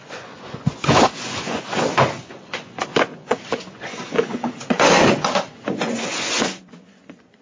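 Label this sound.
handling noise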